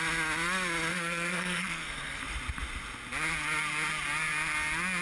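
Kawasaki 125 two-stroke motocross bike engine heard from the bike itself, running hard at high revs with a wavering pitch. About one and a half seconds in it backs off, with a thump near the middle, then picks up and pulls hard again.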